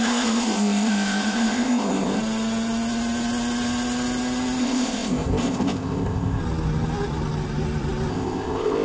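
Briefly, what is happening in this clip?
Williams FW16's Renault V10 Formula One engine, heard through the car's on-board camera, running at high revs with small steps in pitch at the gear changes.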